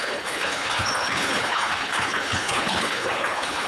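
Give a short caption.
Table tennis balls clicking off paddles and tables, many irregular clicks from rallies on several tables at once, echoing in a large hall.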